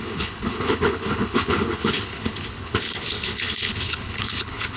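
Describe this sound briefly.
A sheet of origami paper being folded and creased by hand: quiet rustling with sharp, crisp crackles scattered all through.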